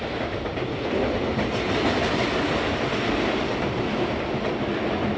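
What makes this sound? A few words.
train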